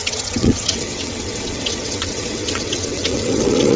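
Water rushing from an open hot tap through a Junkers gas water heater, with faint sharp ticks of its spark igniter. A dull thump about a second in is the gas burner lighting, a sign that the heater now fires after its misadjusted switch was set right.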